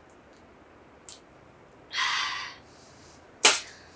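A loud breathy exhale after a swallow from a drink can. Then the aluminium can is set down on a table with a sharp knock near the end.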